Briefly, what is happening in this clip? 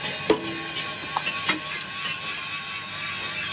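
Metalworking on steel truck-rim plate: a few sharp hammer strikes on metal.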